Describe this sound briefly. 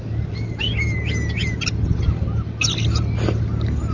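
European starlings calling while they feed: a scatter of short whistles and chirps.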